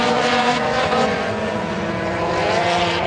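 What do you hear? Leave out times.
Several four-cylinder front-wheel-drive mini stock race cars running hard on a dirt oval, their engines sounding together at several different pitches.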